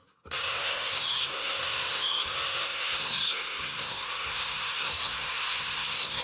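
High-speed power drill boring inoculation holes into a hardwood log. It starts about half a second in and cuts off shortly before the end, its pitch sagging under load and recovering about once a second.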